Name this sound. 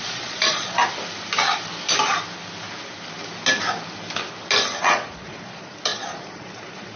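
stirring pan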